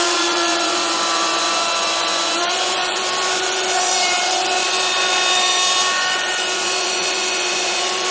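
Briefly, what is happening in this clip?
Festool OF 1400 plunge router running at speed and cutting a connector pocket into a wooden beam along an MFS 400 routing template: a steady high motor whine over the rasping noise of the bit in the wood.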